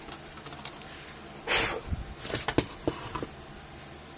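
Handling noise from a plastic fence-charger housing and circuit board being moved and set down on a wooden workbench: a brief scraping swish about two seconds in, then a handful of light clicks and knocks.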